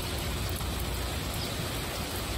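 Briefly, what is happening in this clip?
Steady rain falling, an even hiss over a low steady rumble.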